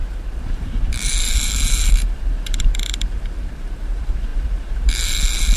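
Fishing reel's drag buzzing as a hooked striped bass pulls line, in two high-pitched bursts of about a second each with a few short stutters between.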